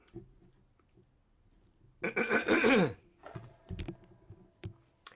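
A man's short, loud, throaty vocal sound, falling in pitch, about two seconds in. It is followed by a few scattered knocks and clicks as the microphone on its stand is handled.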